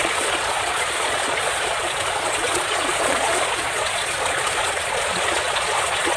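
Shallow muddy stream water running steadily, an even rushing and trickling.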